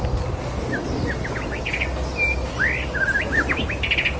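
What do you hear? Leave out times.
White-rumped shama (murai batu) singing a quick, varied run of whistled notes, slurred phrases and short trills, over a steady low background rumble.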